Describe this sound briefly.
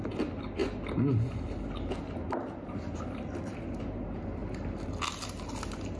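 Close-up chewing and crunching of crispy-coated fried chicken: many small sharp crunches and wet mouth sounds, with three short low hums from the eater.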